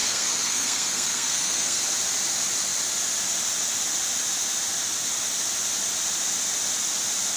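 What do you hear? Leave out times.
Rice mill machinery running steadily: a continuous loud hiss over a low hum.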